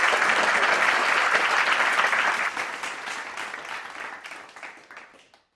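Audience applauding: dense clapping that thins out and dies away over the last few seconds.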